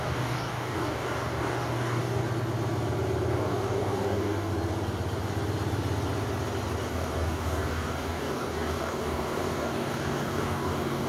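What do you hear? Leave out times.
Ship's diesel generator engine running steadily in the engine room.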